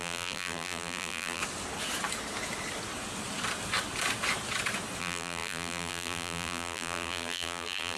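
Scissors snipping through sheets of white paper: a string of short, crisp cuts and paper rustling, bunched in two spells in the middle and near the end. Near the start, a utility knife cuts along a steel ruler.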